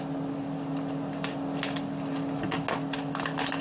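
A plastic bag of pony beads being handled: scattered small clicks and crinkles, a few in the middle and more near the end, over a steady low hum.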